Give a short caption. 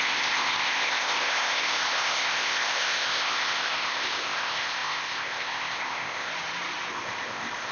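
Lionel O-gauge Jersey Central GP9 diesel locomotives running with a train of freight cars. Their motors and gears make a steady whirring rattle, and the wheels clatter over the track. It is loudest as the train passes close.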